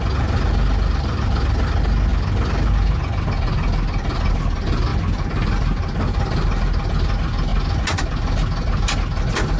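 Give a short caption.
AEC Mammoth Major lorry's engine running steadily, heard from inside the cab.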